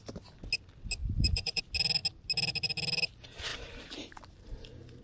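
Metal detecting pinpointer beeping in quick short pulses that run together into an almost continuous tone about two seconds in, the sign that it is right on a metal target buried in the clump of dirt. Soil crumbles and rustles in gloved hands underneath.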